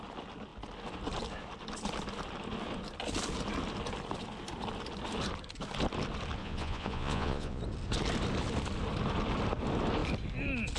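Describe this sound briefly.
Wind rumbling on the camera microphone over the hiss and crunch of mountain bike tyres rolling fast down a dirt trail, steady and loud with a few brief drops.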